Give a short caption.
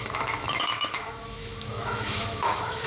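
Wooden spatula scraping crushed coconut out of a steel bowl into a kadai, with a few sharp knocks of wood on metal, over a light sizzle of the coconut oil.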